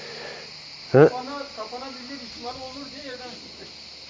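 Cicadas buzzing as a steady high-pitched hiss, with a short loud spoken word about a second in and quiet talk after it.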